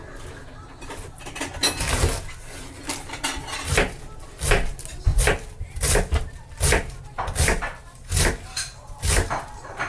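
Kitchen knife shredding a half cabbage on a plastic cutting board: from about four seconds in, each slicing stroke ends in a sharp knock of the blade on the board, about one and a half strokes a second.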